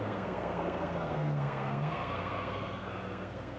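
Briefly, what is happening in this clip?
Car engine running as the car drives past.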